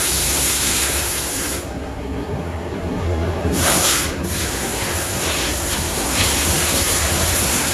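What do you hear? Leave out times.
Spray hissing in long bursts from a hand-held sprayer.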